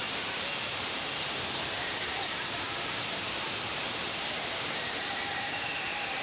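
Steady rush of water running down water slides and splashing into a shallow pool, with faint children's shouts in the background.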